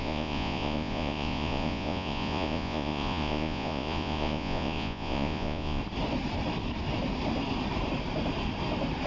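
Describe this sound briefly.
An EMD WDP4D diesel locomotive's horn sounds.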